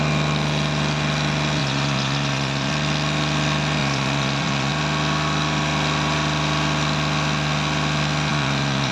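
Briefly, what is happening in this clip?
Tractor's diesel engine running steadily while pulling a trolley loaded with sugarcane, heard from the driver's seat close to its upright exhaust.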